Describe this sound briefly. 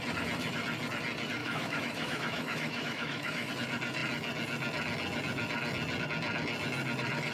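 Manual lathe's carbide tool bit cutting across the hub face of a large spoked cast gear blank: a steady, dense scraping rasp of the cut with the lathe running.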